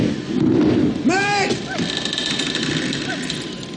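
A sharp knock or thud at the start, then a voice calling out once about a second in. After that comes a stretch of rapid fine crackling and rattling from the wrecked house's debris.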